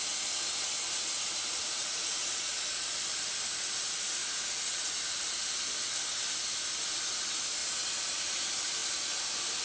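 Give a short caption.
MIG welding arc on a robotic welder running .045 in 70C-6LS metal-core wire at about 262 A and 26.2 V with a 25° pull (drag) angle.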